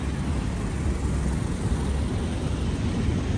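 Low, steady rumble of a motor vehicle.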